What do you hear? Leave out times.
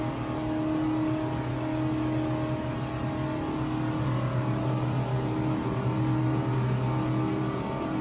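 Twin inboard marine engines of a cruiser running at wide open throttle, heard through the open engine hatch: a loud, steady, deep drone with a layered hum above it that wavers slightly as the boat holds full speed.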